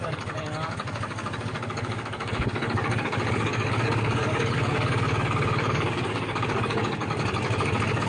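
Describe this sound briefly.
Farmtrac tractor's diesel engine running as the tractor drives.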